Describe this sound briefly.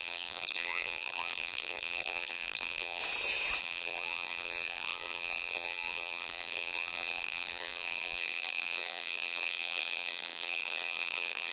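Forest insect chorus: a steady high buzzing.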